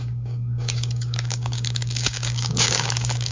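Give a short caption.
Foil wrapper of a Topps Stadium Club baseball card pack being torn open and crinkled by hand: a few scattered crackles.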